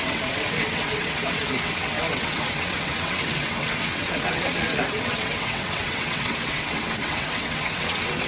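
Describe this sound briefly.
A steady stream of water pouring and splashing into a fish tank, churning its surface, with indistinct voices in the background.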